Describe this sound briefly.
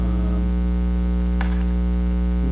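Steady electrical mains hum picked up by the meeting's microphone and recording system, a low buzz with a stack of evenly spaced overtones. Faint, low voices murmur now and then under it.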